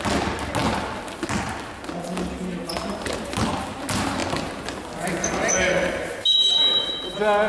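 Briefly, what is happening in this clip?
Basketball game in a large sports hall: the ball bouncing on the court floor and players' voices.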